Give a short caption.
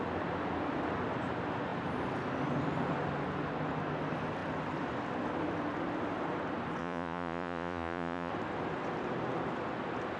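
Steady outdoor rumble of wind and distant engines.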